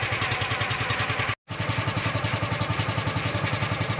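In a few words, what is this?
boat engine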